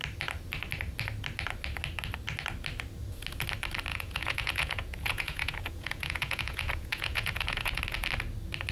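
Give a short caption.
Typing on an Ajazz AK820 Max mechanical keyboard with pre-lubed Ajazz Avocado linear switches and a foam-modded build: a fast, continuous clatter of keystrokes with a few short pauses.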